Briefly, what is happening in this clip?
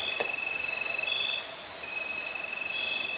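Night insect chorus.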